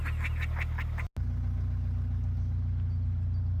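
Narrowboat's diesel engine running steadily at cruising speed, a low even drone, broken by a brief cut-out about a second in.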